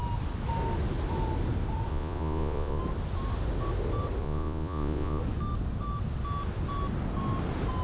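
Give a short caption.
Paragliding variometer beeping rapidly without a break, its pitch drifting up and down around a high tone as the climb rate changes, which signals the glider climbing in lift. Heavy wind noise on the microphone runs underneath.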